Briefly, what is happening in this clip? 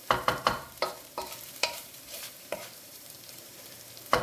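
Fried rice coated in sweet soy sauce being stirred in a hot pan: a utensil knocks and scrapes against the pan over a steady sizzle.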